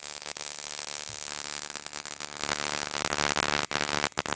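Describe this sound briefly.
High-voltage spark of about 13,000 to 15,000 volts from a homemade car-ignition-coil generator, arcing between a screwdriver tip and a flat metal plate: a loud crackling buzz.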